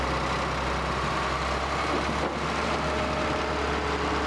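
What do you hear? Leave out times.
Engine of a 1986 Ford Cargo 7000 grain truck idling steadily.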